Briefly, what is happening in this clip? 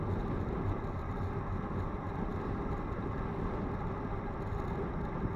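Steady road noise heard from a bicycle riding through a road tunnel: traffic and tyre rumble with a steady hum, and a few faint ticks.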